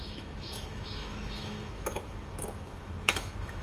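Metal spoon stirring a cornstarch, sugar and water slurry in a ceramic bowl: faint, even scraping strokes about twice a second, with two light clinks of spoon on bowl, the sharper one near the end.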